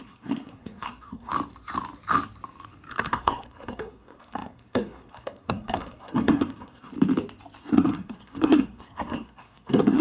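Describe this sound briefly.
A person biting and chewing hard, clear ice.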